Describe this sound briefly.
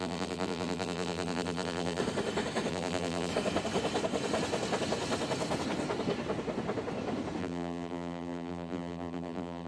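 Narrow-gauge steam locomotive approaching with its train.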